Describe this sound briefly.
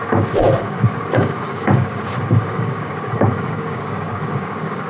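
A pen and plastic ruler being handled on a notebook page while a triangle is drawn.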